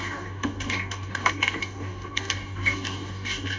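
Metal spoon stirring chocolate coffee in a ceramic mug, clinking against its sides in quick, irregular light taps.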